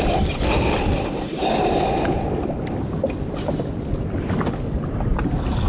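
Wind buffeting the microphone and water slapping against a drifting jet ski at sea, with a faint whirr near the start and again about one and a half seconds in, and a few light clicks later on.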